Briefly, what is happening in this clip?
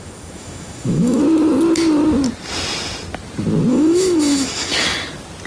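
Domestic cat giving two drawn-out, low meows, each rising and falling in pitch, while its claws are trimmed.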